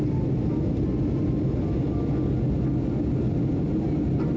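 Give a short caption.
Steady cabin noise of a Boeing 737-800 airliner climbing after takeoff: its CFM56 jet engines and the rushing airflow make an even, low rumble and hiss that holds without change.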